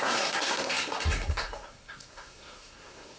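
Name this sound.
applause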